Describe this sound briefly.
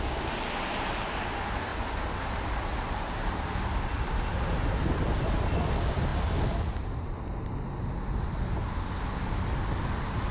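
Car driving on a wet road: steady tyre hiss and road rumble with wind buffeting the microphone.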